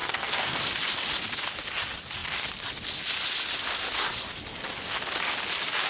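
Wind rushing over the microphone of a camera carried down a ski slope, mixed with the hiss and scrape of edges sliding across packed snow, swelling and easing with the turns and dropping off briefly twice.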